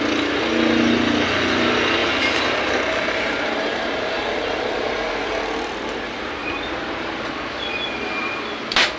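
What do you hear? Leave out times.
Hand staple gun firing staples through a motorcycle seat cover into the plastic seat base.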